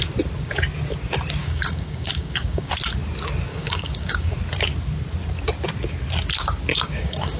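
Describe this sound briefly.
A boy chewing a piece of bubble gum close to the microphone: a run of irregular mouth clicks and smacks.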